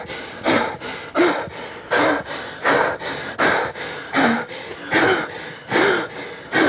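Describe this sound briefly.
A woman breathing heavily and gasping in a steady rhythm, with some breaths voiced.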